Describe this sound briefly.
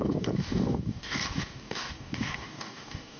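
A wooden screed board scraping across wet, freshly poured concrete in a back-and-forth sawing motion, levelling the slab.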